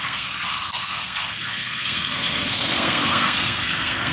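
A faint vehicle passing, swelling about two seconds in and fading toward the end, under steady outdoor background noise, with a single sharp click about a second in.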